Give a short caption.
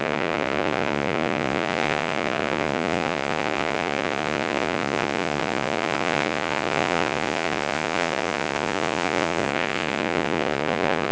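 Steady wind rushing over the camera microphone during a tandem parachute descent under an open canopy.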